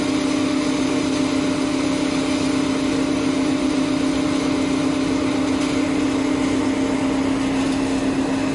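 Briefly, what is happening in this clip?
Large hammer mill wood crusher running steadily, crushing dry wood chips into sawdust: a steady hum over a constant rushing noise.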